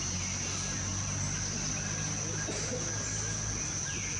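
A baby macaque giving a few short, thin squeaks, one near the middle and a falling one near the end, over a steady high-pitched insect drone and a low hum.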